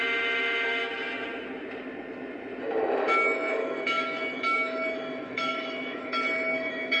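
O gauge model diesel locomotive's onboard sound system: a multi-note horn blast that stops about a second in, then after a short lull the locomotive bell ringing with strokes about three-quarters of a second apart.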